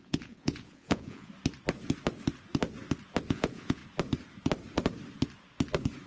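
Blackboxx Miese Liese fan-shaped firework cake (1.4G) firing a rapid volley of sharp bangs, about four shots a second.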